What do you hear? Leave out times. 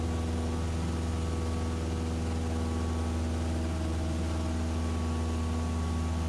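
Cessna 172SP's four-cylinder Lycoming engine and propeller droning steadily in the cabin during the climb in the traffic pattern.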